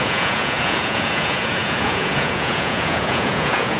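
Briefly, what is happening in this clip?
Freight train of hopper wagons rolling past close by: steady, loud noise of steel wheels on the rails, thick with short clacks as the wheels run over the rail joints.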